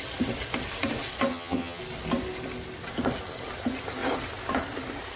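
A wooden spatula stirring thick curry masala in a nonstick wok over a low sizzle of frying. It knocks and scrapes against the pan at irregular intervals, with three louder knocks.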